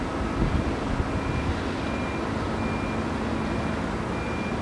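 Reversing alarms on demolition-site machinery beeping, about one and a half beeps a second: a lower-pitched alarm fades out early and a higher-pitched one carries on, both faint over a steady low rumble.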